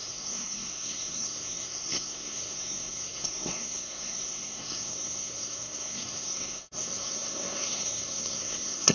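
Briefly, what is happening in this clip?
Steady high-pitched drone of forest insects.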